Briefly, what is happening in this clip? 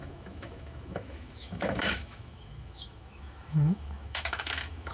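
MEC shotshell reloading press worked by hand: irregular metallic clicks, clacks and knocks as the handle is pulled, the charge bar slid and hulls and plastic wads handled.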